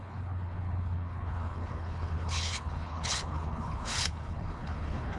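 Handling noise on a handheld phone's microphone: three short rubbing scrapes about a second apart, over a steady low hum.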